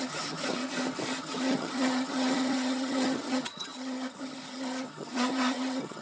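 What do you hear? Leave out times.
Wood lathe spinning a laminated wood blank while a hand-held turning gouge cuts into it: a rough, uneven scraping cut that swells and eases as the tool bites. A steady low hum comes and goes under it.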